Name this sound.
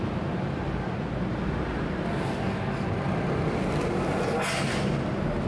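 motor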